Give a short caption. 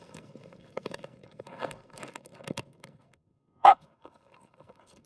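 Wooden spoon scraping fried meat and cabbage out of a pan onto a plate, with a run of scrapes and clicks.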